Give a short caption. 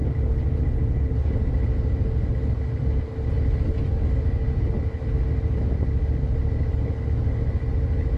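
Scania N230 bus heard from on board, its diesel engine running hard under load as a deep steady rumble, with a drivetrain whine that climbs slowly in pitch as the bus gathers speed.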